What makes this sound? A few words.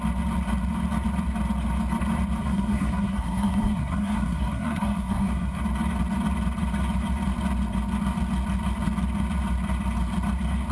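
car engine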